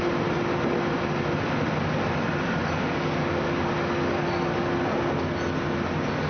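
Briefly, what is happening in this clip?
Cabin of a JR Kyushu 817 series electric multiple unit running at speed: continuous wheel-on-rail running noise. Over it sits a steady hum from the Hitachi IGBT-VVVF traction drive and motors, which fades in and out at times.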